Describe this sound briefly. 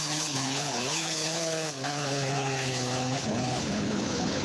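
Enduro dirt bike engines revving hard on a forest climb, their pitch rising and falling with the throttle.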